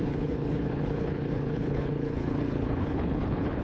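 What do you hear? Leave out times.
A 2006 Arctic Cat 500 ATV's single-cylinder four-stroke engine running steadily while riding. Its pitch rises and falls a few times with the throttle.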